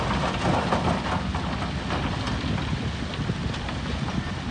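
Dump truck's diesel engine running while its raised bed tips out a load of rock and dirt; stones rattle and clatter as the load slides out the tailgate.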